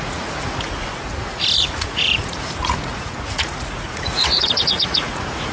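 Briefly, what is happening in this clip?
Birds calling over a steady background hiss.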